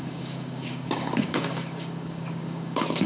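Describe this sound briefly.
Tennis balls being hit with rackets and bouncing on the court during a rally.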